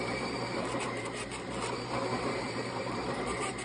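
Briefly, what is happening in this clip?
A metal lathe running under a steady motor hum while two offset parting tools plunge into the spinning bar stock, cutting off a bushing.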